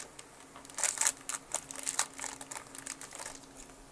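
Foil Pokémon booster-pack wrapper crinkling in short crackly bursts as it is peeled open and the cards are pulled out.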